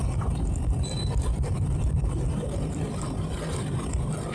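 Towboat's engine running steadily, a low even hum and rumble.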